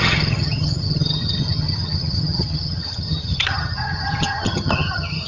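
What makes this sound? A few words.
rooster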